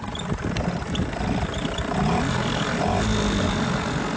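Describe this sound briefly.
Small Yamaha outboard motor running unevenly on half choke just after catching, its speed rising and falling.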